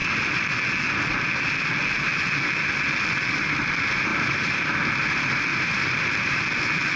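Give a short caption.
Steady rush of wind on the microphone with tyre hum from a bicycle ridden at about 30 mph.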